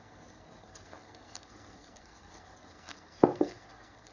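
Small metal hand tools and gearbox parts handled on a workbench: a few faint clicks, then two quick metallic clinks about three and a half seconds in, as circlip pliers and a pick are taken up to fit a circlip.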